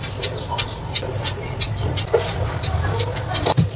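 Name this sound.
knife chopping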